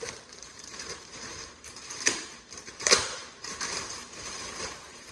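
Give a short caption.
Clear plastic bag crinkling and rustling as it is handled and bunched up, in irregular crackles.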